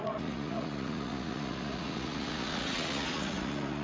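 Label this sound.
vehicle engine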